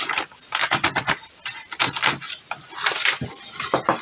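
A sheet of stiff, crinkled paper crackling and rustling as it is handled, unfolded and smoothed flat by hand, giving a run of irregular sharp clicks.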